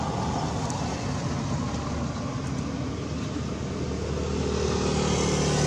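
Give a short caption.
A motor vehicle's engine passing by.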